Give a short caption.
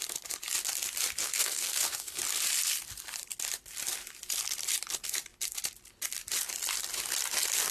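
Foil trading-card pack wrappers being torn open and crinkled by hand, an irregular crackling and rustling that keeps going throughout.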